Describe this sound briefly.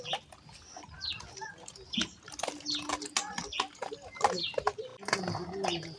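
A pack of German Shepherds eating off the ground together: irregular clicks and crunches of chewing, with faint chirps.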